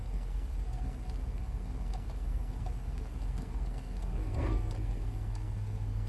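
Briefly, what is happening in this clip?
Small motorized display turntable running: faint ticking over a low hum.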